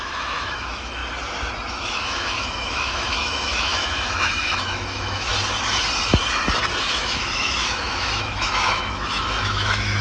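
Vacuum cleaner running steadily, its brush nozzle on the end of a ribbed hose being worked over a rubber truck floor mat to suck up dirt. It grows louder over the first few seconds.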